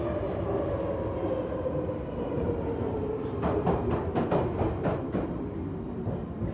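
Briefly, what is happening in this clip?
Piccadilly line 1973 Stock tube train running, heard from inside the carriage: a steady rumble and wheel noise with clicks over the rail joints.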